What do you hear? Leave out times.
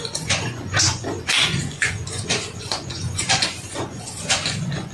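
Close-up eating sounds: wet chewing and lip-smacking, with irregular soft clicks and squelches as fingers work biryani rice on a glass plate.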